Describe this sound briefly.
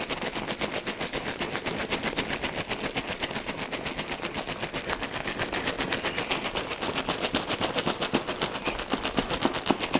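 A bag of ice being shaken hard by hand to freeze ice cream: a fast, continuous rattle of ice, muffled by a flannel shirt wrapped around the bag.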